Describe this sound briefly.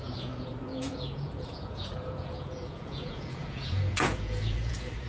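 Small birds chirping repeatedly over a low steady hum.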